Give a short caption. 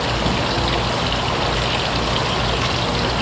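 Steady rushing background noise.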